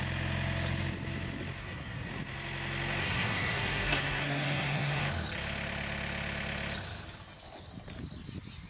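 Wacker Neuson 3503 mini excavator's diesel engine running steadily as the machine works its arm. The engine note drops about five seconds in, and the sound falls away about two seconds later.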